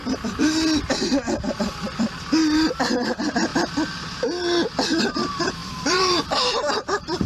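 A man's voice, praying aloud in distress, halting and strained, with the words too blurred to make out.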